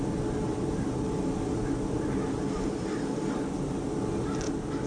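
A steady, low motor drone holding several even pitches throughout.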